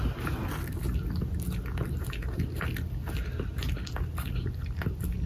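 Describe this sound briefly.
Small dog eating from a ceramic mug: faint, scattered chewing and clicks.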